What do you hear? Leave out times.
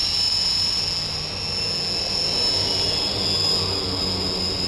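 Micro electric RC helicopter in flight: a steady high-pitched motor whine that wavers slightly in pitch as the throttle changes, with a lower rotor hum under it.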